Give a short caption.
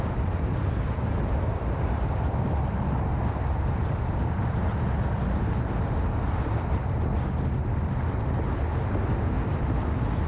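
Car lapping a race track at speed, heard from a camera mounted low on the outside of the car: a loud, steady low-heavy rush of wind and road noise.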